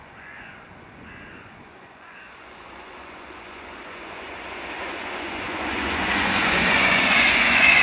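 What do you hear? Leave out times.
Electric locomotive-hauled passenger train with double-deck coaches passing at speed.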